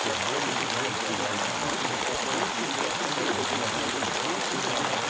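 Steady rain noise, an even hiss, with a muddle of faint, overlapping voice-like sounds buried underneath.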